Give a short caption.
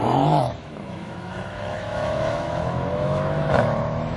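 Aston Martin Vantage's engine accelerating away.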